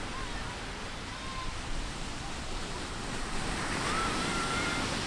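Ocean surf breaking and washing on a sandy beach, with wind gusting on the microphone. A few faint high calls sound in the distance in the second half.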